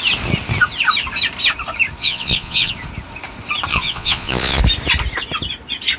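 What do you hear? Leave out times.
A flock of young chicks peeping, many short high chirps overlapping in a rapid, continuous chatter.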